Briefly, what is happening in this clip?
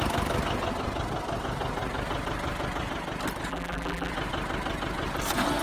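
Old John Deere two-cylinder tractor engine running just after starting, warming up, with an even fast putt-putt beat.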